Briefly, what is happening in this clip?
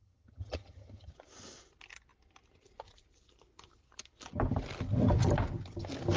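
Hands working a CSST gas tubing fitting: scattered light clicks and taps of the metal parts.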